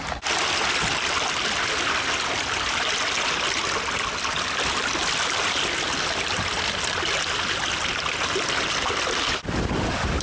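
Water rushing and trickling along a sailboat's hull as it moves through the water, a steady hiss. It starts abruptly under half a second in and cuts off sharply about a second before the end, where wind buffeting the microphone takes over.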